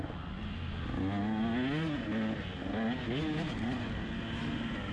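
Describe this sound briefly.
KTM 125 SX two-stroke single-cylinder dirt-bike engine under riding load, revving up and dropping back several times.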